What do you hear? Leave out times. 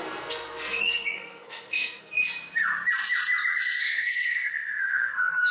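Caged siri-siri besar songbird singing busily.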